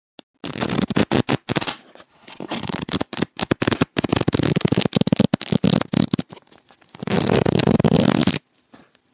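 Pages of a paper book being handled and riffled: several bursts of rapid papery rustling and flicking with short silences between them. The loudest is a sharp snap about one and a half seconds in.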